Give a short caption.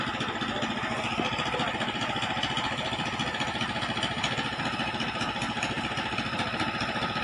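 A boat's engine running steadily at idle, a fast even low-pitched throb.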